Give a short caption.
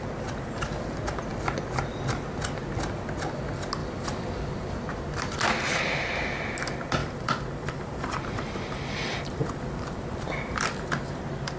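A small screwdriver driving tiny screws into the plastic back of a Panasonic RF-015 pocket radio, with faint scattered ticks and clicks of the tool and the case being handled.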